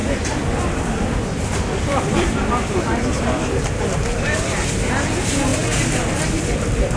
220429 1835 FR FlowerMarket
Flower Market at Nice, France (binaural, please use headset for 3D effects).
The flower market is one of the place you have to visit in Nice. There, you can find flowers, of course, but also vegetables, fruits, perfumes, and many delicious food and traditional products from south-east of France.
Here, I’m walking through the market, to let you hear its typical atmosphere, with sellers, buyers from different countries, and other sounds you would normally hear in a French market.
Recorded in April 2022 with an Olympus LS-P4 and Ohrwurm 3D binaural microphones.
Fade in/out and high pass filter at 60Hz -6dB/oct applied in Audacity.
ambience, atmosphere, binaural, buyers, field-recording, flower-market, France, French, language, market, Nice, outdoor, people, sellers, soundscape, tourists, traditional, typical, vendors, voice